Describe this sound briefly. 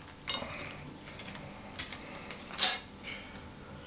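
Metal fork clinking and scraping on a ceramic plate as the food from an MRE pouch is spread out.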